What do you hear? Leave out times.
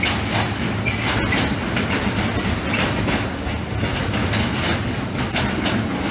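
Freight train of stanchion flat wagons rolling past close by, a steady rumble of wheels on rail with an irregular run of sharp clicks as the wheels cross rail joints.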